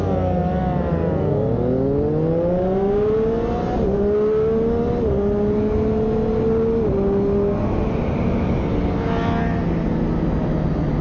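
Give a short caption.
Triumph Daytona 675's three-cylinder engine pulling away and climbing through the gears, each upshift a drop in pitch.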